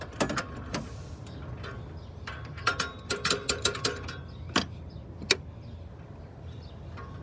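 Scattered metallic clicks and knocks from hands working an oxygen sensor and its wiring into a Chevy Camaro V6 exhaust, with a quick run of clicks from about two and a half to four seconds in, over a steady low hum.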